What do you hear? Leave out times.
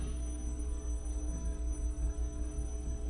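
Steady electrical hum with a low room rumble. Over it are a few faint scattered taps and strokes of a marker writing on a whiteboard.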